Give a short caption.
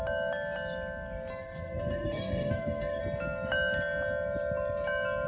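Wind chimes ringing, tubes struck at irregular moments so that several long-ringing notes overlap.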